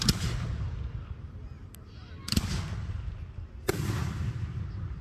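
Aerial fireworks shells bursting: three loud booms, roughly a second and a half apart, each trailing off in a low rumbling echo, with a small pop between the first two.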